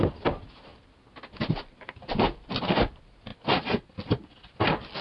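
Carpenter's pencil scratching short strokes across a hardwood floorboard, marking cut lines, in a series of brief strokes with pauses between them.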